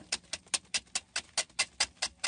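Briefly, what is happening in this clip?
Hand hoes chopping into a hard clay bank.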